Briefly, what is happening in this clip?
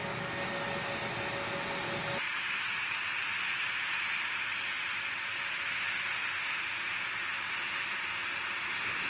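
A-10 Thunderbolt II's TF34 turbofan engines running on the ramp: a loud, steady jet rush with whining tones. The sound shifts suddenly several times.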